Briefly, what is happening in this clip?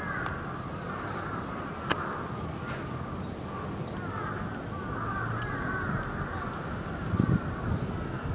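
Crows cawing amid a dense, continuous chorus of short bird calls, with a few higher arched calls among them.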